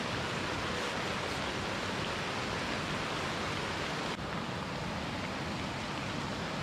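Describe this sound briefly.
Steady rain falling, heard as a dense, even hiss that does not let up.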